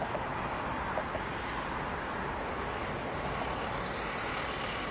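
Steady roar of an Airbus A380's four jet engines at takeoff power during the takeoff roll, blended with road traffic.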